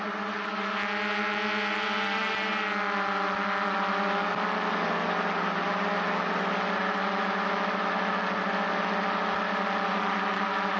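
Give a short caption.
DJI F550 hexacopter's six electric motors and propellers whirring loud and steady in flight, heard from a camera mounted on the frame.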